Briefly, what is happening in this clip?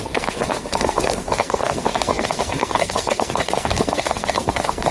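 Hooves of a Tennessee Walking Horse mare being ridden, a rapid, steady patter of hoof strikes.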